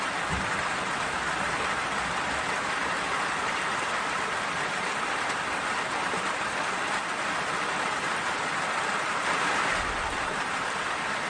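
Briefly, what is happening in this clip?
Steady rain falling, an even, dense hiss.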